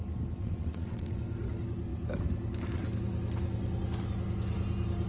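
A Chevrolet Silverado 1500 pickup's engine idling steadily, with a brief scratchy noise about two and a half seconds in.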